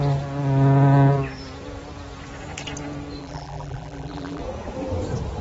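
A flying insect buzzing close by, growing louder and then breaking off about one and a half seconds in, followed by a fainter, higher-pitched buzz that fades out a few seconds later.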